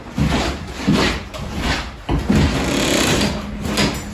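Irregular knocks, rattles and scrapes of hands handling a just-removed ceiling light fixture and its metal fittings, about half a dozen uneven bumps over a few seconds.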